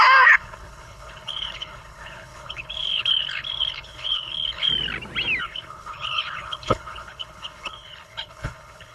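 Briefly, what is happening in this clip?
Long-tailed ducks calling.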